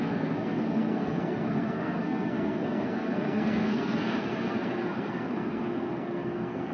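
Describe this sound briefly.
Liebherr R 9350 mining excavator's engine running with a steady drone as the front shovel digs.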